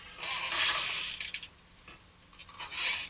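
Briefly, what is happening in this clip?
Plastic CD jewel case handled and turned over: a few light clicks.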